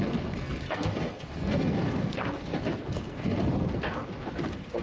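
Wind buffeting the microphone in uneven gusts aboard a small boat, a low rumble that surges and dips, with faint splashy ticks of water.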